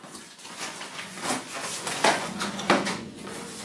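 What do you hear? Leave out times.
Cardboard parcel being opened by hand: a run of rustling, scraping and tearing of card and paper.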